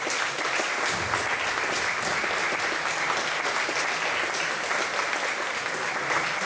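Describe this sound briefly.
Audience applauding steadily.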